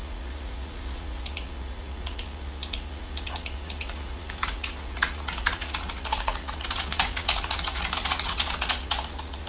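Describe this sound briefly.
Typing on a computer keyboard: a few scattered clicks.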